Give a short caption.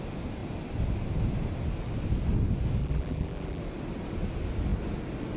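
Waterfall and whitewater river rushing steadily.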